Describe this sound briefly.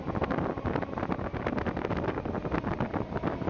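Passenger train running out of a station, its wheels clicking and rattling over the rails.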